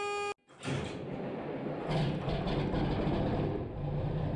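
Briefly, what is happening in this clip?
Mack truck's diesel engine being started: a few knocks.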